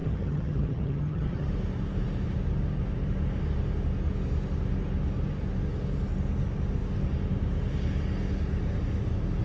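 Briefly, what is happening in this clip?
Heavy earthmoving machinery's diesel engine running steadily under load.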